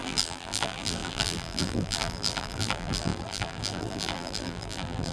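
Steam locomotive 5239 'Goliath', a Great Western 2-8-0 tank engine, working away at low speed with steady exhaust beats, about three a second. The beats cut off abruptly near the end.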